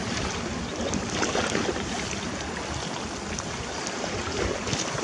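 River water lapping and washing at the bank, with wind blowing over the microphone.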